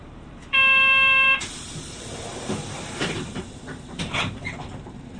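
A bus's door warning buzzer sounds once for under a second, then a hiss of air and a few clunks and knocks as the door closes.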